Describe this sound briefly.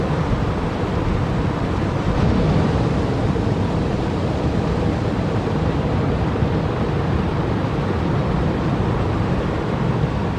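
Water rushing steadily as a small cascade tumbles over rocks into a river.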